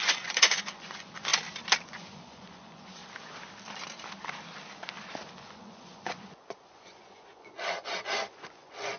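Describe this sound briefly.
A hand saw cutting through a log in steady, even back-and-forth strokes.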